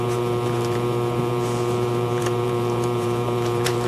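Steady electrical mains hum on the microphone line, with a faint click about four seconds in.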